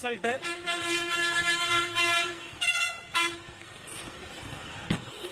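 A vehicle horn sounding twice: one long steady blast of about two seconds, then a short toot.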